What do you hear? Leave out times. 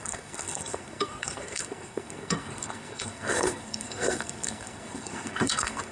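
Close-up eating sounds of japchae glass noodles: chewing and mouth noises.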